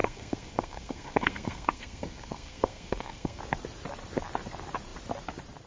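Hoofbeats of a Tennessee Walking Horse on a dry dirt trail: an uneven run of soft thuds and crackles, several a second, with a slightly louder cluster about a second in.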